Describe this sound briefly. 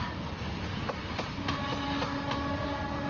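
A narrow-gauge diesel locomotive and its passenger carriages roll past with a deep, steady rumble and rattle of wheels on track.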